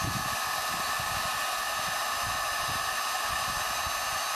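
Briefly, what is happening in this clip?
Hair dryer switched on and running steadily: a rush of air with a fixed whine.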